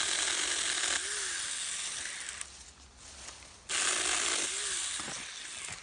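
Saker 4-inch 20-volt cordless mini electric chainsaw cutting through green sapling stems in two runs. Each run starts suddenly and lasts about two and a half seconds, with a short pause between.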